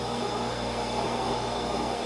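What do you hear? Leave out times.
Steady low hum with a faint hiss, as of a kitchen appliance running.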